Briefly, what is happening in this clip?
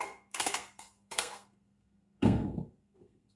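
A plastic squeeze bottle of hair-colour developer squirting and sputtering into a plastic tint bowl.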